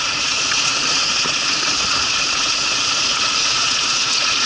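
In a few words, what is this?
river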